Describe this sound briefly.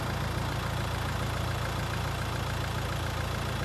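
Steady low rumble of a road vehicle's engine idling.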